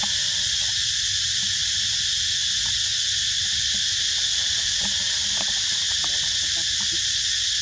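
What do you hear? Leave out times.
Steady, high-pitched drone of a dense insect chorus, unbroken and even in level throughout.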